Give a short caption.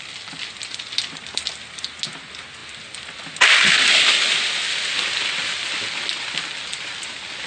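An ice-laden tree branch breaking in an ice storm.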